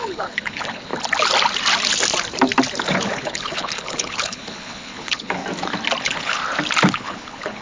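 Paddle strokes in calm lake water: irregular swishing splashes and drips as the paddle dips and lifts, with a few sharp clicks spaced a couple of seconds apart.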